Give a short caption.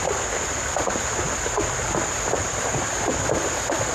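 Horse walking through a shallow creek, its hooves splashing and sloshing in the water in irregular steps, over a steady high-pitched drone of insects.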